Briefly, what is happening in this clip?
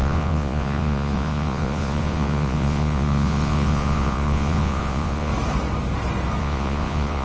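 Fire truck's diesel engine running steadily at low revs as the ladder truck pulls out.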